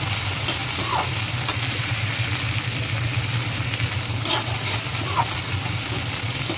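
Chopped onions sizzling steadily in hot oil in a metal kadhai, stirred with a perforated metal spatula that scrapes against the pan a few times.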